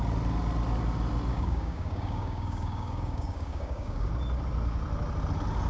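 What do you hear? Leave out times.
Heavy truck diesel engines running at close range, a steady low rumble, as an oncoming truck creeps past alongside on a narrow road.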